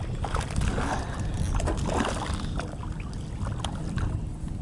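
A small hooked smallmouth bass splashing and thrashing at the water's surface as it is reeled in and swung out of the water, in irregular bursts of splashing over a steady low wind rumble on the microphone.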